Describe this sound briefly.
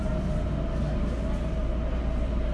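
Stationary Tokyo Metro 02 series subway train humming steadily at the platform.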